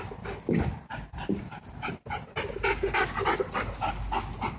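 A dog panting in quick, repeated short breaths, with one brief louder sound less than a second in.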